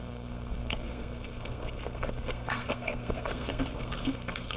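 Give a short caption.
Close-miked chewing of kimchi fried rice: faint, irregular soft mouth clicks and crunches over a low steady hum.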